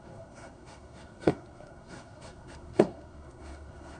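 Chef's knife slicing through a carrot and striking a wooden cutting board: two sharp knocks about a second and a half apart.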